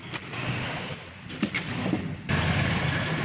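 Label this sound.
hand tools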